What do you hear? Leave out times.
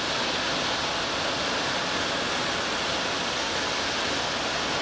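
Airbus A320-211's CFM56 jet engines running as the airliner slows on the runway after landing and taxis off. A steady rushing noise.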